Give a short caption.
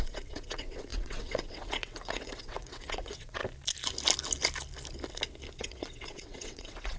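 Close-miked eating: crunchy bites into breaded fried chicken and wet chewing, in a dense run of crackles and smacks. The sound breaks off abruptly a few times.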